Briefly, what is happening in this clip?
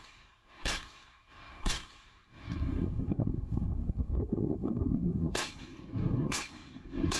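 Miltac Alpha Series M-4 carbine, a 5.56 mm AR-15 fitted with a Surefire suppressor, fired semi-automatically.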